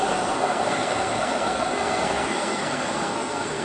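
Double-stack intermodal freight cars rolling steadily across a steel girder bridge, an even rumble of wheels on rail.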